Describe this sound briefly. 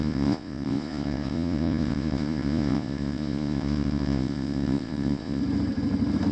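Engine of a fully automatic ATV running while riding up a dirt trail, its pitch shifting up and down with the throttle.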